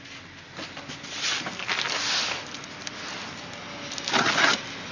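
Cardboard box being handled with rustling scrapes, then a box cutter slitting the packing tape across its top: a short, loud ripping rasp near the end.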